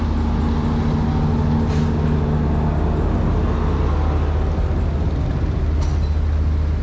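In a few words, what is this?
truck engine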